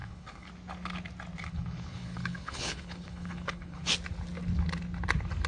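A dog chewing a raw salmon head, with wet, irregular crunches and clicks as its teeth work through the bones, over a steady low hum.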